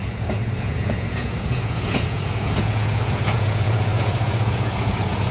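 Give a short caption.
Ex-JR Hokkaido KiHa 183 diesel railcar passing at close range, its diesel engines droning steadily with wheel clicks over the rail joints.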